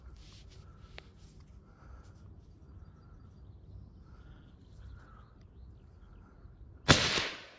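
A single rifle shot from a Bergara hunting rifle about six and a half seconds in: one sharp, very loud crack whose echo trails off over the next half second.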